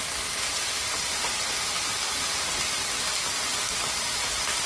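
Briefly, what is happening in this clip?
Frozen lamb chops sizzling faintly inside a closed Tefal OptiGrill Elite contact grill.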